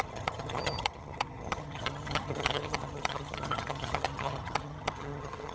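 Footsteps at a quick pace, about three a second, with a steady low rumble underneath.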